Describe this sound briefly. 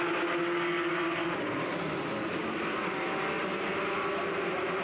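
A pack of Formula Ford 1600 racing cars, their four-cylinder Ford Kent engines at high revs, passing in a group, many engine notes overlapping and rising and falling in pitch.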